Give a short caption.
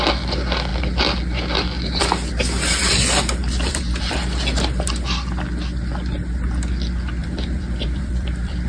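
Cornstarch chunks crunching in irregular, sharp, crisp crunches over a steady low hum.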